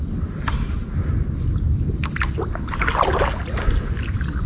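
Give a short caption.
Stand-up paddleboard paddle strokes.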